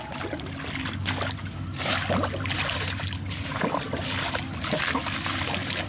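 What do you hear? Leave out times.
Water being bailed out of a shallow muddy canal with a metal plate.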